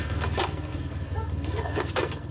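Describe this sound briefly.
Small motorbike engine idling steadily, with four sharp clicks and knocks over it.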